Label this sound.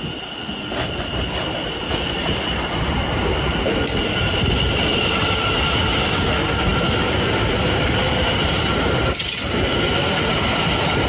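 electric train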